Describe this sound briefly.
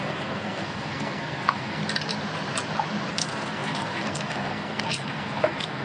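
River water running and lapping against the rocks at the water's edge: a steady wash with many small scattered ticks and drips.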